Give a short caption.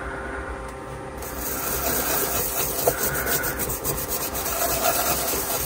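Small brush rubbing ethereal powder onto the surface of a cured epoxy resin piece in quick repeated strokes.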